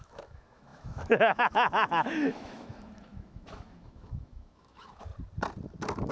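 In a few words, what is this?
RC car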